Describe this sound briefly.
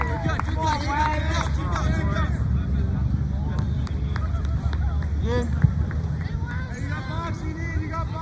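Scattered shouts and calls of players and sideline spectators at a youth lacrosse game, heard at a distance, with a few sharp clacks from lacrosse sticks.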